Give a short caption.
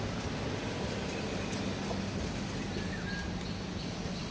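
Steady street traffic noise with a low engine hum.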